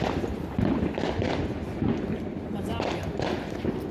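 Fireworks and firecrackers going off in sharp, irregular pops and bangs, about eight of them in four seconds, with the loudest about a second in.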